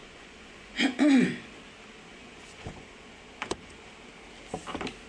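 A woman clearing her throat once, about half a second in, followed by a few faint clicks and taps.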